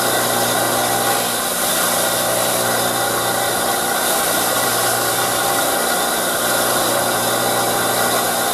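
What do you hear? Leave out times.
Old bench buffer's electric motor running steadily with a hum and whirr, its buffing wheel spinning while a small nickel-plated screw is held against it for polishing.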